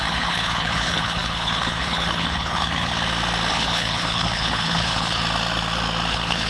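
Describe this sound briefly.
New Holland 8360's 7.5-litre six-cylinder turbocharged diesel running loud under load while pulling a sugar-beet trailer.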